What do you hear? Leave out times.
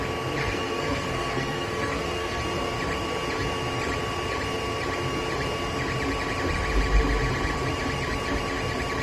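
Creality Ender 3 3D printer running a print: its stepper motors whine in short, shifting tones as the print head moves, over a steady hum from the hotend cooling fans.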